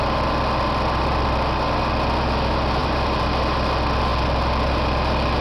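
Sawdust collection system running steadily while it discharges sawdust through a fabric sleeve into a bulk bag: a loud, even machine hum with a constant high whine.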